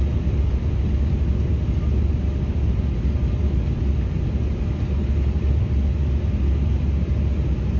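Cabin noise of an Embraer 195-E2 airliner during the initial climb after takeoff: its Pratt & Whitney PW1900G geared turbofans at high thrust give a loud, steady low rumble, with airflow hiss over it.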